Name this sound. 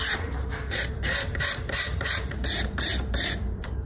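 filing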